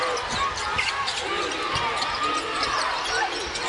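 Basketball arena sound during live play: a steady murmur of crowd voices, with the ball bouncing and short knocks and squeaks from the court.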